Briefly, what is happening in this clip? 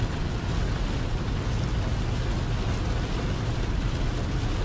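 Heavy rain on a semi truck's windshield and cab, heard from inside the cab over the steady low noise of the moving truck.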